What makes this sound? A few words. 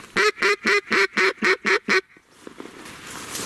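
duck call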